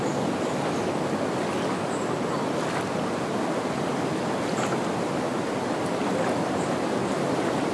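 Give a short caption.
Soft wind over a reed marsh with water lapping at the shore, heard as a steady, even hiss. A few faint high chirps come through now and then.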